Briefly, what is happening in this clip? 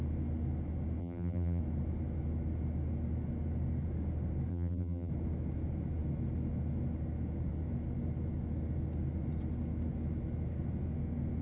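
Steady cabin drone of a Boeing 737 in flight, heard inside the cabin from a window seat over the wing: turbofan engine and airflow noise with a deep low hum and a few faint steady tones.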